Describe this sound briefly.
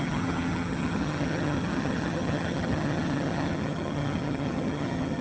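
Harvest machinery engines running steadily, a combine harvester and a grain truck working the wheat field.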